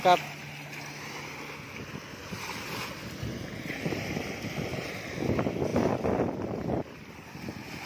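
Wind buffeting the phone's microphone over small waves washing up the sand, a rough, uneven rumble that grows louder around the middle and cuts off suddenly.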